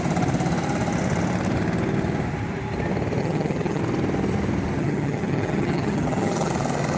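Small single-cylinder go-kart engines running steadily as karts lap the track.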